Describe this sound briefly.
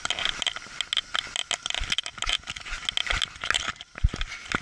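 Rapid, irregular clicking, rattling and knocking from a camera strapped to a dog's neck being jostled as the dog moves about, with a few dull thumps.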